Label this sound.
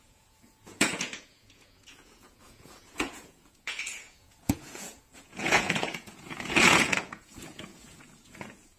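toy blocks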